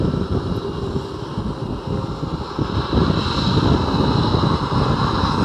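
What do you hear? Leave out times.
F-22 Raptor's twin Pratt & Whitney F119 turbofans running at idle on the ground.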